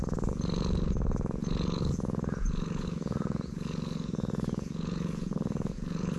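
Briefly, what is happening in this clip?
Cat purring loudly in regular pulses while it is stroked, a sign that it is enjoying the petting.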